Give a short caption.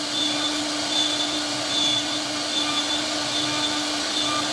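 CNC router spindle carving an ornamental pattern into a wooden panel.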